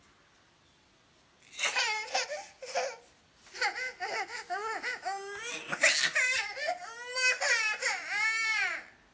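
Toddler's high-pitched squealing and laughing, turning into crying and wailing near the end, after a quiet first second or so.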